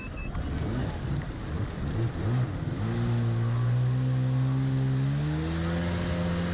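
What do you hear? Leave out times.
Yamaha jet ski engine pulling away from a standstill.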